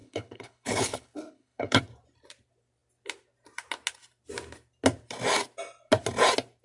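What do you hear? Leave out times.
Rhythmic strokes of a hand tool worked over small wooden pieces, each a short rasping swish.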